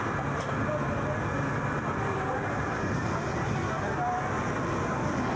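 Steady din of a garment factory floor: sewing and seam-taping machines running continuously, with voices chattering in the background.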